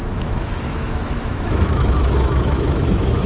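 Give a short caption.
Street traffic.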